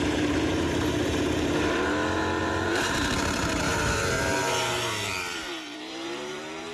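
Honda RC213V MotoGP bike's V4 engine held at high revs on the start line, then launched in a practice start. The engine note climbs, dips and climbs again through gear changes, and about five and a half seconds in it drops in loudness as the bike pulls away.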